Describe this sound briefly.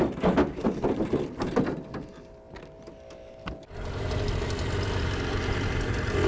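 Small tiller outboard motor running as the boat gets under way.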